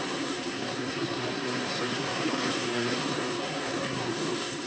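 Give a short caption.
Metal lathe running with a strip of 180-grit abrasive cloth held against the spinning steel spindle: a steady rubbing hiss over the lathe's running hum, as the spindle is polished clean.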